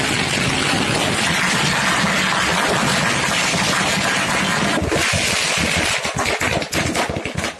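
A string of firecrackers going off: a dense, unbroken crackle that breaks up into rapid separate bangs after about five seconds.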